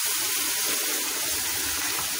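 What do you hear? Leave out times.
Water and sugar sizzling in a hot heavy-bottomed pan on a gas flame, a steady hiss that slowly dies down as the sugar syrup begins to heat.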